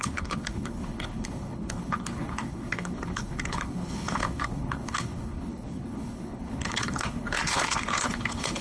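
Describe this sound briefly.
Thin clear plastic wrapper of a packaged macaron crinkling and crackling as it is handled and opened, in several spells with short pauses between.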